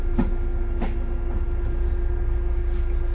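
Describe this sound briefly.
Cabin rumble of a city bus, with a steady hum, as it pulls in to a stop and stands idling.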